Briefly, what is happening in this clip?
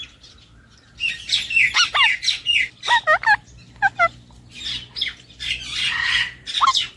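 Male rose-ringed (Indian ringneck) parakeet calling: scattered short chirps.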